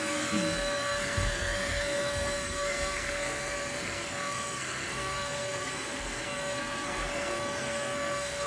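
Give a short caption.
Corded Dirt Devil handheld vacuum running steadily, its motor giving a constant, even whine.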